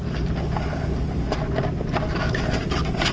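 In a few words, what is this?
blister pack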